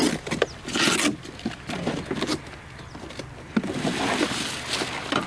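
Handling noises from unpacking a hard plastic transport case: short rustling, scraping swishes and scattered knocks, then a longer stretch of rustling about three and a half seconds in as the drone fuselage is lifted out.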